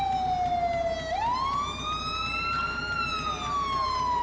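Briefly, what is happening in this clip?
Fire truck siren on wail: a tone sweeps up quickly.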